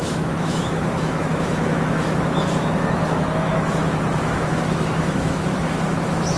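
Steady low drone of a ship's engine running at an even pitch, with a haze of wind and harbour noise.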